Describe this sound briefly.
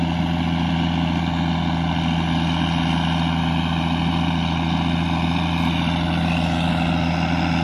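Ford TW25's straight-piped six-cylinder turbo diesel engine running steadily under load, pulling a four-furrow plough through the field.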